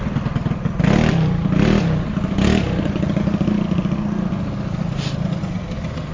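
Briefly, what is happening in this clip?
Small single-cylinder mini bike engine idling with a steady low chugging.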